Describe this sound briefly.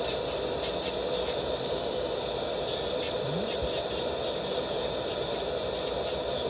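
Dental lab micromotor handpiece running steadily, its thin separating disc working against the porcelain surface of a metal-ceramic bridge.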